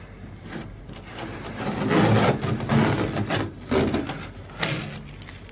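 Masking tape being peeled off a van's painted metal roof in several ripping pulls, loudest in the middle, then tailing off.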